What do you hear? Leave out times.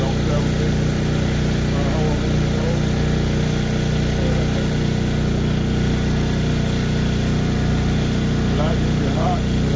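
Westinghouse 14,500-watt portable generator engine running at a steady constant speed, a continuous low drone with no change in pitch.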